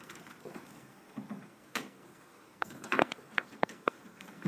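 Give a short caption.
A few light clicks and knocks from hands working at a pinball machine's wooden cabinet.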